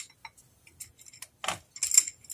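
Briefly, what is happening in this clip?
Irregular small clicks and knocks of a hard plastic syringe being pushed and turned into the mouth of a glass jar.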